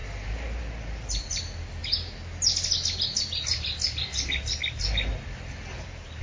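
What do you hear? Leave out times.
A small bird chirping.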